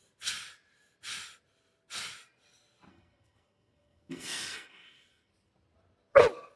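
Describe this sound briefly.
A man grunting and breathing hard with the strain of a leg set.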